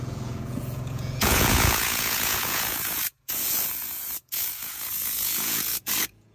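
Compressed air from an air compressor's blow gun hissing loudly as it blows crumbs out of the seams of leather car seats. It starts about one and a half seconds in, breaks off abruptly twice and stops shortly before the end. Before it there is a steady low hum.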